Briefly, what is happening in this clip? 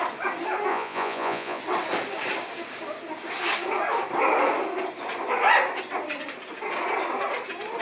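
Three-week-old puppies whimpering and squeaking in short, irregular high-pitched cries.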